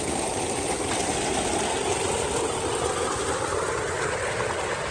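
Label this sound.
engine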